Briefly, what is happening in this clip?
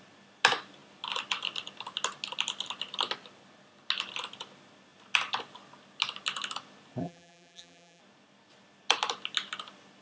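Typing on a computer keyboard.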